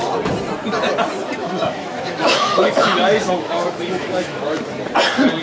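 Indistinct chatter of people talking near the microphone, overlapping, with a couple of sharper, louder bursts about two and a half seconds in and near the end.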